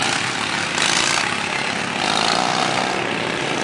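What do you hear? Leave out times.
Several racing lawn tractor engines running hard at high revs on a dirt track, a steady overlapping engine drone.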